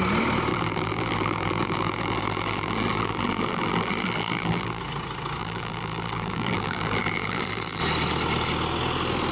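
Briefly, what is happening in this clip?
The diesel engine of a JCB 3DX backhoe loader, running steadily as the machine pushes and levels soil with its front bucket.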